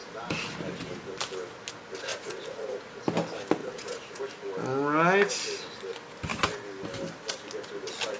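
Scattered light clicks and taps with a faint, low voice. About five seconds in, a voice rises in pitch for about half a second.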